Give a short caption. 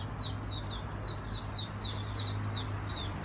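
Caged songbird singing.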